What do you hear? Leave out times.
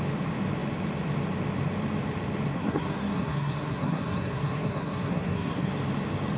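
An engine idling steadily with a constant low hum that holds the same pitch throughout.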